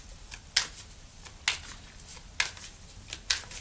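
A tarot deck being shuffled by hand: a sharp card snap about once a second, four in all, over a faint low hum.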